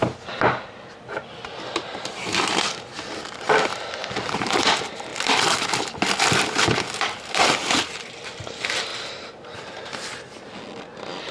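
Plastic shrink-wrap crinkling and crackling as it is cut and peeled off a cardboard trading-card box, in a run of irregular rustles that are busiest in the middle.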